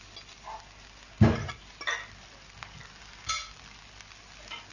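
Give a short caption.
Wooden spatula scraping and tossing fried rice and chopped cabbage in a wok over a light frying sizzle, with irregular scrapes and knocks against the pan.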